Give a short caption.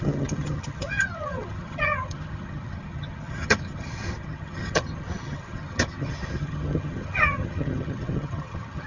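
A kitten trapped inside a car's rear wheel meowing in distress.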